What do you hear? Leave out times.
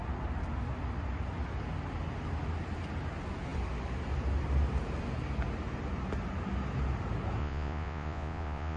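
Steady road traffic noise from passing cars, with a constant deep rumble.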